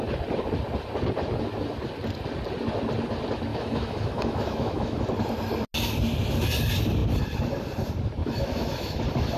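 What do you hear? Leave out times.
Capital Express passenger train running along the track, heard from an open coach window: a steady rumble of the coaches and wheels on the rails.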